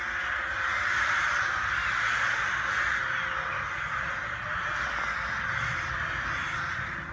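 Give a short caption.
Crows cawing, many calls overlapping into a steady chorus.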